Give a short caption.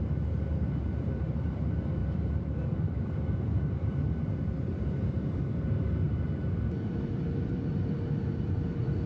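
Jet airliner cabin noise heard from a window seat.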